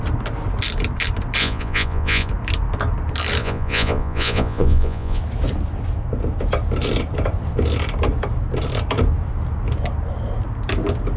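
Ratchet wrench clicking in quick, irregular runs of short sharp clicks as the mounting bolts of a newly fitted T-handle gear shifter are tightened down.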